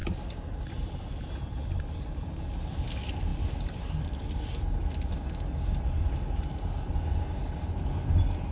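A car rolling slowly along a concrete lane, heard from inside the cabin: a steady low rumble of engine and tyres, with light clicks and rattles scattered through it.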